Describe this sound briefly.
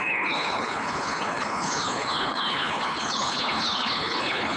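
Forest ambience in the evening: many birds calling and singing over a steady background hush. The calls keep going throughout.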